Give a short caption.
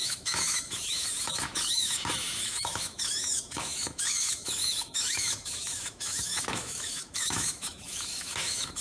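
Self-solving Rubik's cube turning its own faces.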